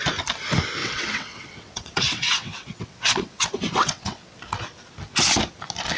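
Plastic DVD cases and the cardboard box-set sleeve being handled: scattered light clicks and scrapes, with a louder brief rub about five and a half seconds in.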